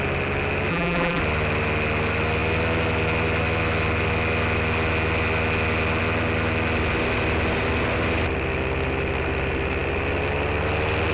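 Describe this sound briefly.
Paramotor engine and propeller running steadily in flight, heard close up from the pilot's harness.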